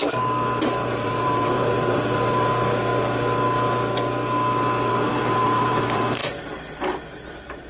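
Benchtop drill press starting up and running steadily for about six seconds while drilling a hole through a small piece of clear plastic, then switched off and winding down. A few sharp clicks at the start and two knocks near the end.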